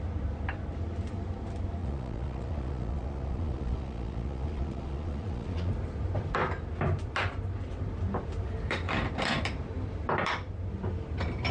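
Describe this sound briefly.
Kitchenware being handled.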